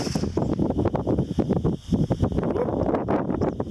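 A single sharp crack right at the start, a blank pistol shot fired over flushing sharp-tailed grouse, followed by irregular rustling and knocking of movement through prairie grass, with wind on the microphone.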